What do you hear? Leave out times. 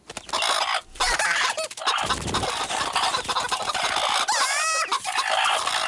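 A flock of hens clucking and squawking in an excited din.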